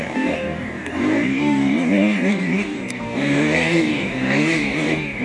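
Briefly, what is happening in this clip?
Motocross dirt bike engine revving up and down as the bike is ridden around the track, its pitch rising and falling over and over.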